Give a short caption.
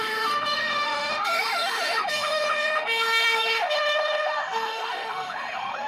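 Sirens of several fire engines sounding at once as they pass in a column.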